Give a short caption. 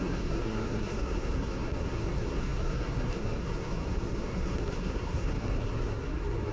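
Kawasaki Ninja 150 RR two-stroke single-cylinder engine running under way.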